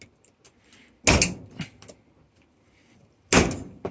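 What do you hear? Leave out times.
Parts being handled and set down on a workbench, among them bent steel frame rails.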